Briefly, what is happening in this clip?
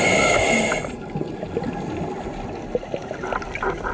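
Scuba diver breathing through a regulator underwater.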